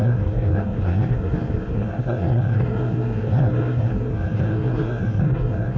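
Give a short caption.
Double-stack intermodal freight train of container well cars rolling past: a steady rumble of steel wheels on the rails, with repeated wheel clicks and clatter.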